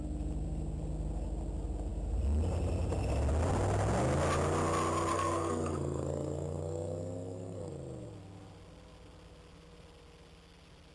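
Third-generation Pontiac Trans Am's V8 running low, then launching hard with a brief tyre squeal and revving up, with a short dip about five and a half seconds in, as the car pulls away. It fades into the distance and cuts off abruptly near the end.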